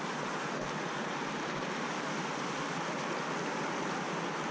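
River water rushing steadily over rocks, an even hiss.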